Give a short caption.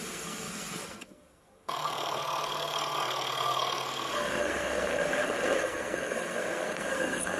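Milling machine spindle running while cutting into a metal vise spindle, first with an end mill.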